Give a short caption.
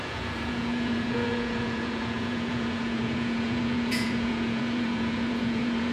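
Schindler lift.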